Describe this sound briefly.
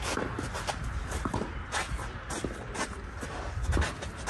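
Tennis rally on a clay court: sharp pops of racket strings hitting the ball.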